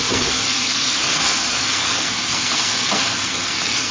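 Sliced fuki stalks sizzling in a frying pan while a wooden spoon stirs them, with a few sharp knocks of the spoon against the pan, the loudest about three seconds in.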